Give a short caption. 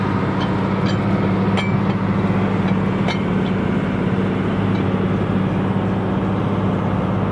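John Deere 3650 tractor's diesel engine working hard under the load of a plough.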